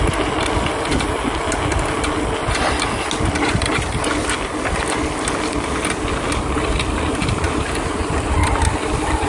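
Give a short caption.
Folding bicycle rolling along an asphalt road.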